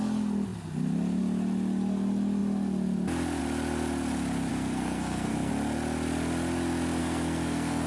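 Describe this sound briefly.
ATV engines held at high revs with their wheels spinning while bogged in deep mud, the pitch staying nearly constant apart from a few brief drops in revs.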